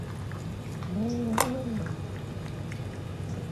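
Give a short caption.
A cat making three short, low calls that rise and fall in pitch.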